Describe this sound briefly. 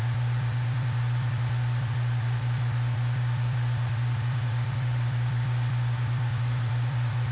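A steady low electrical hum, one unchanging tone with fainter overtones above it.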